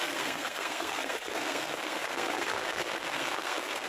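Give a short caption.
Heavy rain falling steadily, a dense even hiss of drops striking surfaces.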